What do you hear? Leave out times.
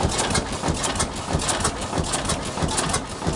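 1927 Atlas Imperial three-cylinder diesel tug boat engine running, with a fast, even clatter of sharp clicks from its valve gear over the low beat of the engine.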